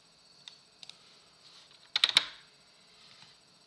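Computer keyboard keys being pressed: a few light taps, then a quick run of keystrokes about two seconds in.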